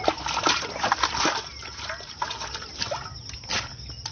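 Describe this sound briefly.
Water trickling and sloshing, with many irregular clicks and clatters of handling, over a steady high-pitched whine.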